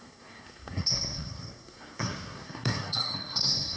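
A basketball bouncing on a hardwood court, about four bounces at uneven spacing, with short high squeaks of basketball shoes on the floor near the start and again near the end.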